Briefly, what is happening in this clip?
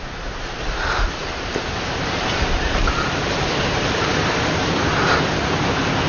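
Steady wind noise on the microphone: an even, low rumbling hiss with no breaks.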